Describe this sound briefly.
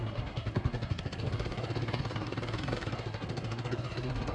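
Motorcycle engine running steadily with a fast, even pulse while riding.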